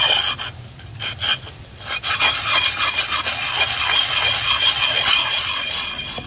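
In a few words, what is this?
hand saw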